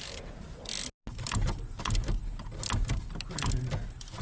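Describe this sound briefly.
Ratchet wrench clicking and knocking in irregular strokes while undoing the vacuum brake booster's mounting nuts under a truck's dashboard.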